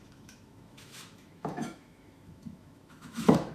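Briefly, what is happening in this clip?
Kitchen knife cutting a green apple on a wooden chopping board.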